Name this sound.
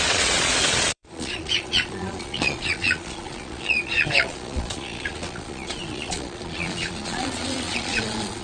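chicken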